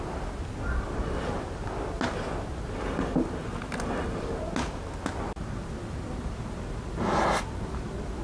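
Wood fire under a saj griddle crackling, with a handful of sharp, irregular pops, the loudest about two seconds in. Near the end a brief rustling swish.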